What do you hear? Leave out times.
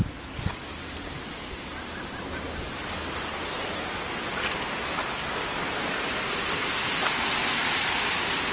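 Water rushing out through the sluice gates of a canal dam.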